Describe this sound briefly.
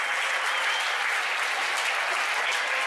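Football stadium crowd applauding a goal, a steady dense wash of clapping.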